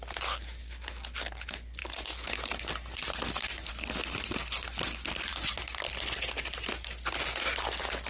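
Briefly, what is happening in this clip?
Thin plastic packaging bag crinkling and rustling as it is handled and opened, in irregular bursts of crackle with a couple of short pauses.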